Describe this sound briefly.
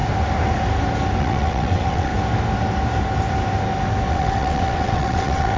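Steady mechanical hum.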